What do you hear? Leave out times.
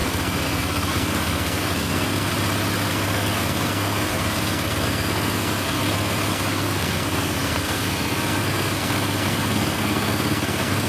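KTM EXC dirt bike's single-cylinder four-stroke engine idling steadily.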